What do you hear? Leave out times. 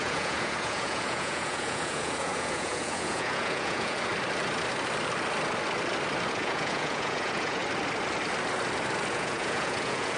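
A column of tracked military vehicles, Buk surface-to-air missile launchers among them, driving past close by: a steady, loud mix of engine noise and tracks on the road.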